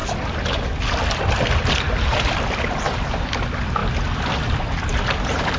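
Wind buffeting the microphone, a steady low rumble, over water lapping against a small boat's hull.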